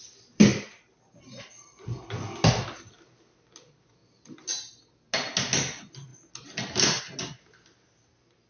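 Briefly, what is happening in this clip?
A Wiremold surface-mount box being handled and fitted onto the wall over the wires: irregular knocks, clunks and rustling.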